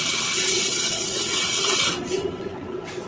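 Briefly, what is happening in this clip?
Stick (arc) welding on a steel frame.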